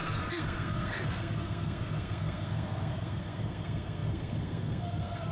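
Low, steady rumble of a car's engine running, with two short sharp noises in the first second or so.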